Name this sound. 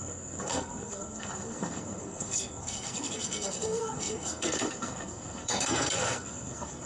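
frying pan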